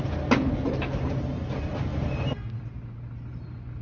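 Truck engine running to drive a hydraulic loader crane, with knocks and clatter of broken wooden planks dropping from the grapple into a metal skip; the loudest knock comes about half a second in, a smaller one about a second in. About two and a half seconds in the sound drops suddenly to a quieter low hum.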